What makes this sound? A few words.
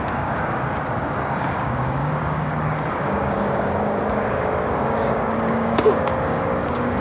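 drone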